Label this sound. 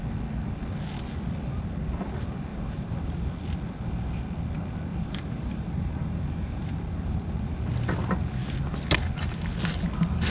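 motor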